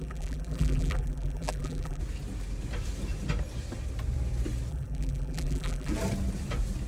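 Jeep running slowly along a narrow leaf-covered dirt trail: a steady low engine and drivetrain rumble, with many scattered sharp clicks and snaps from the tyres on leaves and twigs and from brush against the body.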